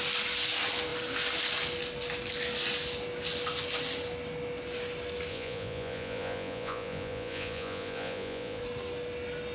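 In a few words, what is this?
pouring dry ingredients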